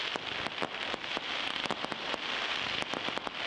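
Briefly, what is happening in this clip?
Fireworks display: aerial shells bursting in a dense, continuous rattle of quick pops and bangs.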